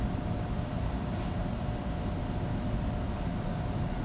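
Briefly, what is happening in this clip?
Steady ambient rumble and hiss, with a faint steady hum running above it.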